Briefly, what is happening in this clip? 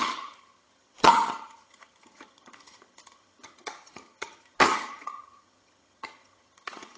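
Sneakers stomping again and again on a small toy truck with a metal cab.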